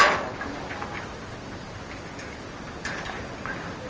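Metal padlock and sliding bolt latch on a steel-barred dog cage door being handled. There is one sharp clatter just after the start, then a few faint clicks about a second in and again near the end.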